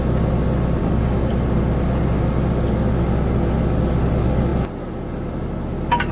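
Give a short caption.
A steady low mechanical hum with a few light clicks and knocks over it.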